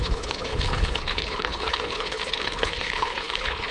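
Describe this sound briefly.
Bicycle tyres rolling over a loose gravel road, a continuous crackle and rattle of stones, with wind buffeting the camera's microphone.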